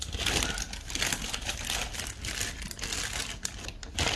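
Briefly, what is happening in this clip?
A thin plastic camera rain cover crinkling and rustling as it is handled and pulled over a camera rig, with irregular small knocks and clicks.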